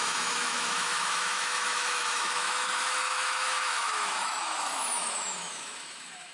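Benchtop drill press running steadily with a hole saw boring through melamine-faced MDF. About three and a half seconds in it is switched off, and the motor winds down in falling pitch, fading out just before the end.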